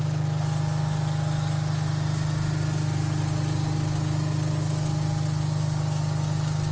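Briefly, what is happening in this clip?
Large Fireman petrol generator's engine being started.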